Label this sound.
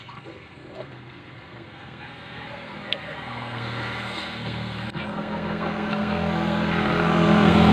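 vehicle engine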